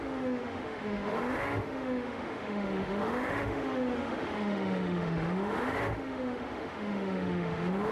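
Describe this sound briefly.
Car engines revving in a run of short clips.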